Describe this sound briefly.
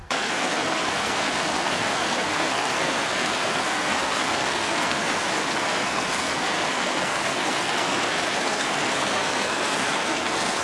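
Small mountain creek rushing over rocks.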